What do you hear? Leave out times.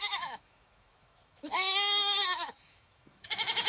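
Goats bleating.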